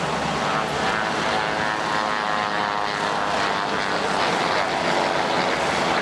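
Radial engines of a Junkers Ju-52 trimotor running steadily as the plane taxis toward the listener: a dense, continuous propeller drone.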